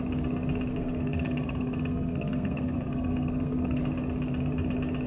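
Magnetic stirrer motor running with a steady hum and a constant low tone as it spins the stir bar in the beaker.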